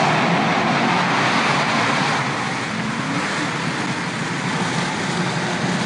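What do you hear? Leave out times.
Chrysler 300C SRT8 and Dodge Charger SRT V8 engines running loud in a tunnel.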